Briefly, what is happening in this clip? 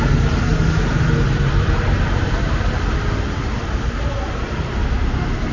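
City street traffic: engines of passing motor vehicles running in a steady low rumble, with voices in the background.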